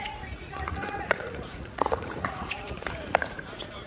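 Pickleball paddles hitting the hollow plastic ball during a doubles rally: several sharp pops, roughly one every second, with voices talking around the court.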